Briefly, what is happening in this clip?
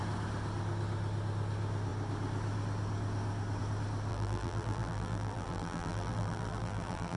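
Detroit Diesel 8V92 two-stroke V8 diesel in a 1977 Kenworth W900A, naturally aspirated, idling steadily.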